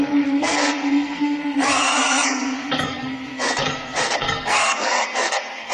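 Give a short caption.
Sound-design effects.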